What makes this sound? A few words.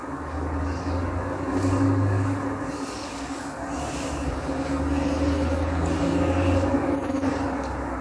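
hum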